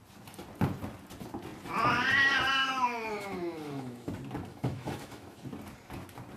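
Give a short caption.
Siamese cat yowling a warning at a puppy.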